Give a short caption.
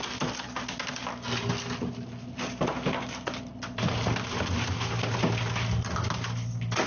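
Engine running steadily under a continuous crackle of wood splintering and breaking, with scattered clinks: machinery crushing wooden debris.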